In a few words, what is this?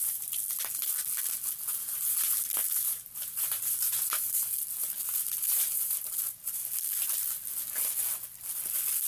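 plastic wrap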